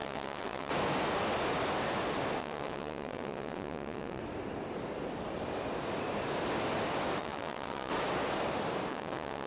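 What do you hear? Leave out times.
Steady rushing wind noise from airflow over the microphone of a radio-controlled model aircraft in flight, swelling and easing slowly in level, with no engine or motor tone heard.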